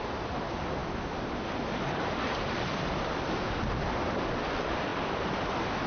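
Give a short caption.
Ocean surf washing and breaking in the shallows, a steady rushing wash, with wind buffeting the microphone.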